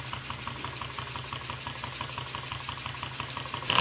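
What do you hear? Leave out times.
Twin-cylinder steam engine running with a faint, rapid, even beat of exhaust puffs and steam hiss.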